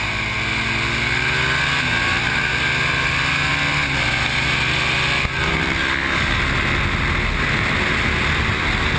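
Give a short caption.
Quad (ATV) engine accelerating hard.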